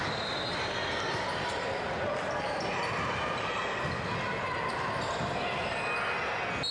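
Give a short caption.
Basketball game sound in a large, echoing gym: a ball dribbling on a hardwood court, players' sneakers squeaking now and then, and players' and onlookers' voices calling out.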